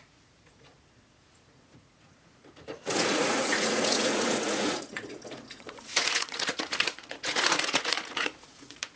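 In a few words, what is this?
water tap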